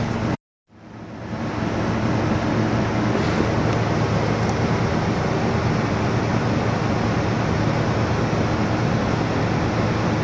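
Steady low hum of a refrigerator compressor running. The sound cuts out completely for a moment about half a second in, then fades back up to the same steady hum.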